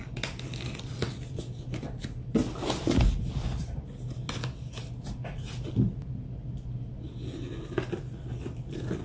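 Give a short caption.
Cardboard shipping box being opened by hand: packing tape torn and peeled off, and the flaps bent back with scraping, rustling and knocks of cardboard.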